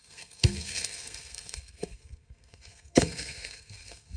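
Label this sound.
logs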